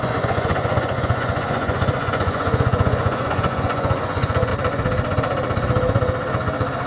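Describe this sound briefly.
Single-cylinder diesel engine of a Quick Kronos two-wheel hand tractor running steadily under load while its rotary tiller chops through dry, cloddy soil.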